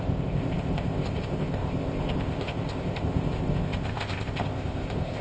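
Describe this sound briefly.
Komatsu D61PXi bulldozer's diesel engine running steadily, heard from inside the cab.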